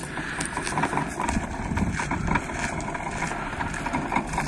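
A small van towing a wide magnetic sweeper, rolling along a concrete runway: a steady low rumble that swells about one and a half seconds in, with scattered light clicks and wind on the microphone.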